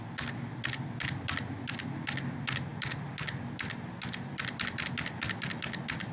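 Tab key on a computer keyboard pressed over and over, single sharp keystrokes about three to four a second, quickening a little in the second half and stopping shortly before the end, as keyboard focus steps link by link through a website's navigation menu.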